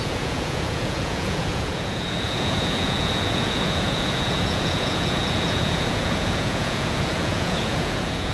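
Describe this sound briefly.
Steady rain falling in forest, an even hiss.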